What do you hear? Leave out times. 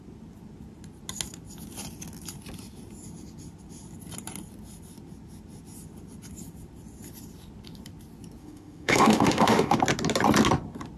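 Hard plastic toy doctor-kit pieces, including toy scissors, clicking, tapping and clattering against each other and the plastic carry case as they are handled and fitted into place.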